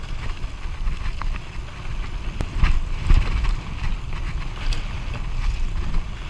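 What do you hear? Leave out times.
Mountain bike riding fast down a rough gravel track: tyres crunching over loose stones and the bike rattling over every bump, with wind rumbling on the microphone.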